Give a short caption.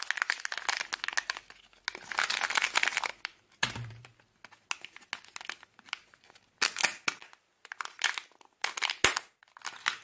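Kinder Joy eggs being handled and opened: the crinkling and tearing of their foil wrappers and sharp clicks and snaps of the plastic egg shells.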